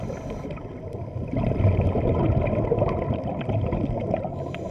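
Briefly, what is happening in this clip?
Underwater sound picked up by a camera in its waterproof housing.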